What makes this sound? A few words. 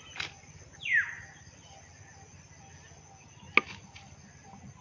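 ambience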